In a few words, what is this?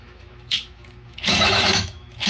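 impact driver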